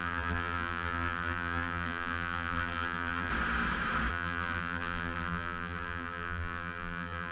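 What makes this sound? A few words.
snowmobile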